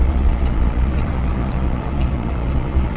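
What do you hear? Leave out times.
Steady low rumble of an idling engine, heard from inside a car's cabin.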